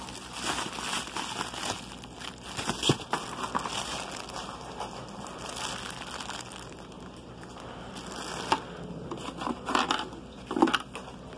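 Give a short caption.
Clear plastic packaging crinkling and rustling as it is handled and pulled open.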